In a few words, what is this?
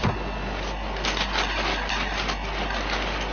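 baking paper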